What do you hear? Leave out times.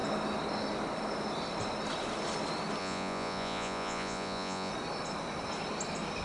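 Insects trilling steadily in a chorus at two high pitches.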